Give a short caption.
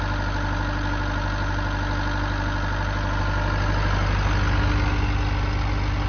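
Cat 279D compact track loader's diesel engine running as the machine moves about.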